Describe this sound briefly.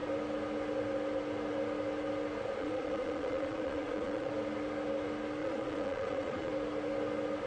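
Fluorescent ceiling light fitting humming and buzzing steadily, a single steady tone with a rougher buzz above it.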